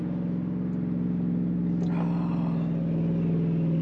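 A motor vehicle driving past along the beach at speed, its engine holding a steady pitch and growing louder as it nears.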